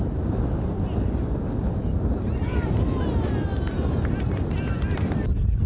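Wind buffeting the microphone as a steady low rumble, with footballers' distant shouts faintly through it about halfway in.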